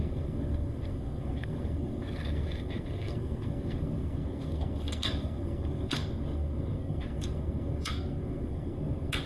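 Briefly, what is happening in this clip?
A few sharp clicks.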